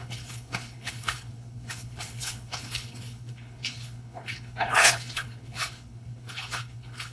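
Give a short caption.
Bars of pine tar soap being handled and cut at a plastic wire soap cutter: irregular crisp clicks, taps and scrapes.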